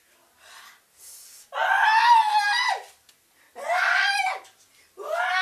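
A person screaming in three long, high cries, each lasting about a second, starting a little under two seconds in.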